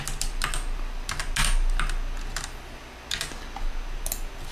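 Computer keyboard typing: irregular keystrokes, the sharpest about a second in, thinning out in the second half.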